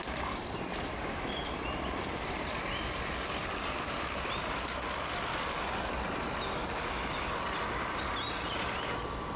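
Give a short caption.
Woodland ambience: scattered short bird calls over a steady background hiss.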